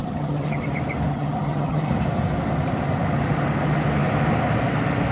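Distant coal-hauling truck's diesel engine running as it drives toward the listener on a dirt haul road, a low hum growing slowly louder.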